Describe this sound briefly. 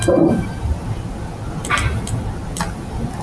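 Computer mouse clicking.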